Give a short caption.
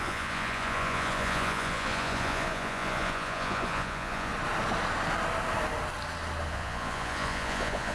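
Steady road noise of a moving vehicle.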